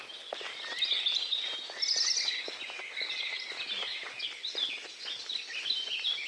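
Wild birds singing, a busy mix of chirps and trills that is loudest about one and a half to two and a half seconds in, over a walker's regular footsteps on a dirt track.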